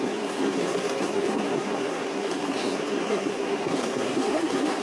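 Demolition excavator running with a steady hydraulic whine while its sorting grapple crushes and breaks house debris, giving several sharp cracks; the loudest comes about three and a half seconds in.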